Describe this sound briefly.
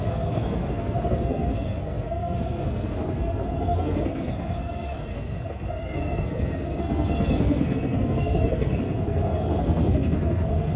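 Freight train of autorack cars rolling past: a steady rumble of steel wheels on the rails, with short high wheel squeals again and again.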